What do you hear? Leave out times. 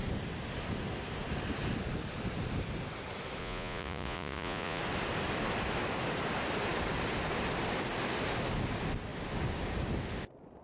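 Ocean surf breaking on the beach, with wind buffeting the microphone in a heavy low rumble.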